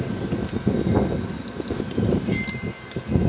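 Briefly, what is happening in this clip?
Wind buffeting the camcorder's microphone outdoors: an uneven, gusty low rumble that swells and drops. Short faint high tinkles come through now and then.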